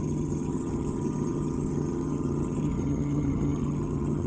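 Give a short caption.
Honda Ruckus scooter engine running steadily at cruising speed, with an even, unchanging pitch.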